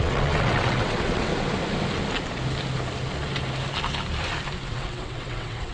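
An engine idling with a steady low hum, over a haze of wind and water noise and a few light clicks. It cuts in just after the start.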